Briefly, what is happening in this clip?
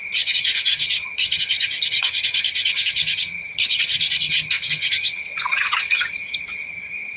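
Sheep-horn bracelet being hand-sanded with fine 1000-grit wet sandpaper in quick back-and-forth strokes: the fine-finishing stage.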